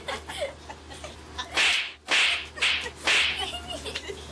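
Four loud slaps of hands on bare skin, about half a second apart, in playful slapping, with faint voices in the first second.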